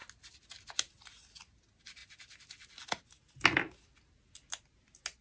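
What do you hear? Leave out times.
Small dry scratches, clicks and crackles of fingers picking and peeling a paper mushroom sticker from its backing.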